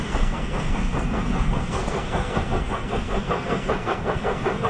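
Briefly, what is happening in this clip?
Steam-hauled passenger train pulling away.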